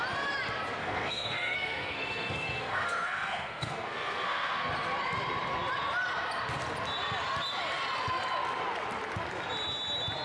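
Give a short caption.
Echoing indoor volleyball-hall din: a mix of many players' and spectators' voices, with the ball being hit and sneakers squeaking on the hardwood court. Short high whistle-like tones come at intervals.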